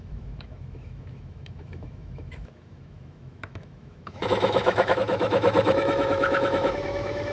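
Small DIY lathe turning brass stock. A faint hum and a few light clicks, then from about halfway the cut starts: a loud, rough, rapidly pulsing cutting noise with a steady whine, which grows smoother and more even near the end.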